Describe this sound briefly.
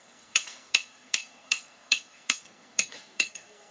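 A metal tent stake being driven into the ground with a hammer.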